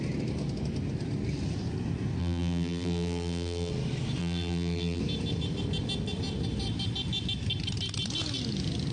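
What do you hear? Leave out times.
A stream of motorcycles, cruisers and sport bikes, riding past one after another at low speed. Their engines run continuously, with the pitch rising and falling as individual bikes go by.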